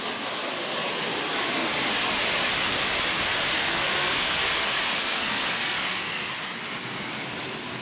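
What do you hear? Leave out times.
Steam locomotive, a GWR Castle class 4-6-0, running into the station.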